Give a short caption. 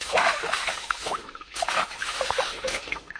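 Stream water scooped with a plastic dipper and poured over a person's head and body, splashing and pattering down into a shallow stream in repeated pours with short pauses between them.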